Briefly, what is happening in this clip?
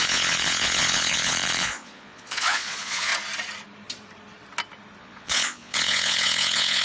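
Handheld fibre laser welding gun firing on 2.5 mm stainless steel.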